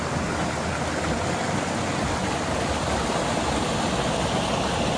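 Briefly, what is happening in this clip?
Rocky forest stream rushing over boulders and small cascades.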